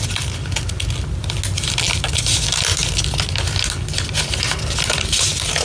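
Square of origami paper being folded and creased by hand: irregular crinkling and rustling, with a sharper crackle about two and a half seconds in.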